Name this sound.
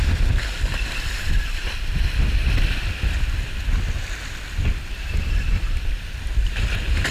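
ocean surf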